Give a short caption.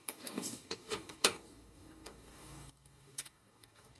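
Hand tools clinking and clattering against metal: a wrench and socket working the engine mount bolts.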